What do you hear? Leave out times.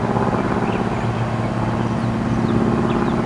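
Pietenpol Air Camper's freshly rebuilt engine and propeller droning steadily in flight.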